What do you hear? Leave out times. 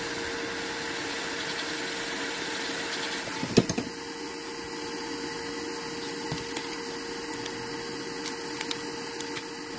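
Steady machine hum with a constant tone.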